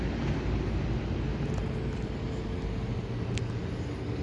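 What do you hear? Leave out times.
Steady low rumble of road traffic, with a faint engine hum running through it.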